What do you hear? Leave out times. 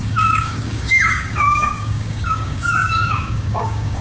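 Beagle puppies whimpering.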